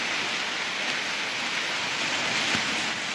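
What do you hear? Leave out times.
Sea waves breaking and washing over a rocky shore.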